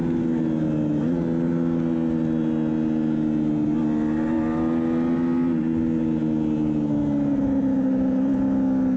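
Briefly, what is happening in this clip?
Triumph Daytona 675R's inline three-cylinder engine at high revs under racing load. Its pitch rises and falls as the rider accelerates, shifts and rolls off through corners.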